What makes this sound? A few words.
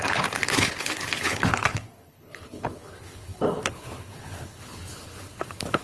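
plastic bag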